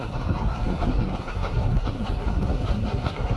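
Boat engine running steadily at low speed, with wind rumbling on the microphone.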